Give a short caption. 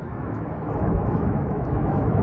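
Cordless drill driving a screw into the flange of a brass garboard drain in a fiberglass boat hull.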